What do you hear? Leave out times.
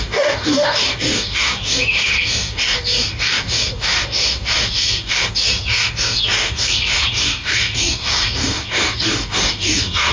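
Kundalini breath of fire.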